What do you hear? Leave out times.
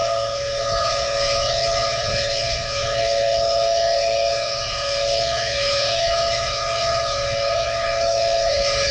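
Federal Signal Thunderbolt 1000T outdoor warning siren sounding a steady alert tone during a siren test: the pitch holds level while the loudness swells and fades as the rotating horn sweeps around.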